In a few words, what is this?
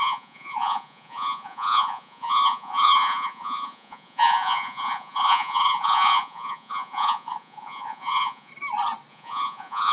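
crane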